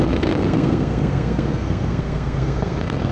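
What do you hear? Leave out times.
Starship SN15's three Raptor rocket engines heard as a steady low roar during ascent, slowly getting quieter as the vehicle climbs away.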